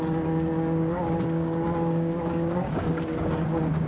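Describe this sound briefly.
Renault Clio Williams rally car's 2.0-litre 16-valve four-cylinder engine, heard from inside the cabin, pulling hard away from a stage start and accelerating through the gears.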